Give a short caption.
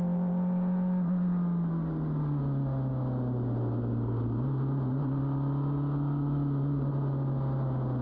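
Onboard sound of an F4 race car's engine on a flying lap.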